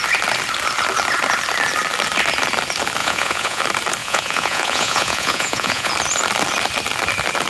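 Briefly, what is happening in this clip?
Steady rain pattering and dripping on wet forest foliage, a dense hiss of fine drops.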